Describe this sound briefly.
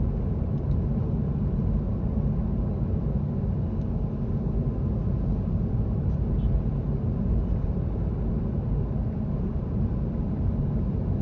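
A car pulling away from a standstill, heard from inside the cabin.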